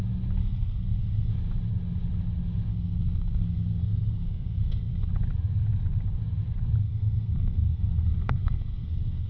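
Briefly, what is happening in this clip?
Steady low rumble of a car's engine and tyres heard from inside the cabin while cruising on a paved highway, with a constant low hum and a few faint ticks.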